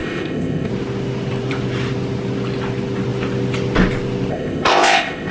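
Steady low appliance hum made of several even tones. A sharp click comes about four seconds in, and a short, louder scrape a second later, a metal fork against a china plate.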